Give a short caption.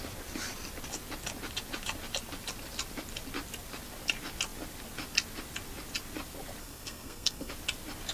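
Close-miked chewing of a large mouthful of food in black bean sauce: many short, irregular wet mouth clicks and smacks.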